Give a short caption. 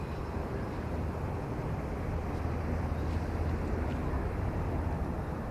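Steady road traffic noise.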